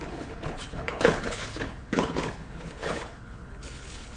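Small cardboard box being handled and opened by hand: about four short scuffing, rustling noises roughly a second apart, quieter near the end.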